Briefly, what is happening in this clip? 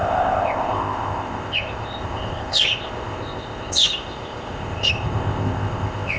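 Young osprey calling: about six short, sharp whistled calls, each sweeping upward in pitch.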